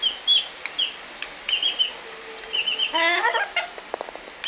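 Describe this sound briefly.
Young chickens peeping over and over in short, high calls that come in quick runs, with a few short noisy bursts.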